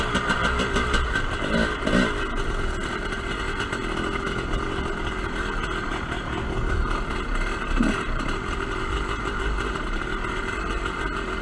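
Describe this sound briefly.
TM Racing 250cc dirt bike engine running steadily under way across rough ground.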